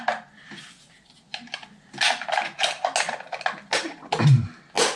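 Irregular sharp plastic clicks and knocks as the battery compartment of a Skywatcher AZ-GTI telescope mount is worked open and the battery holder pulled out. They start about one and a half seconds in.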